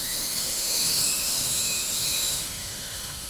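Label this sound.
RC helicopter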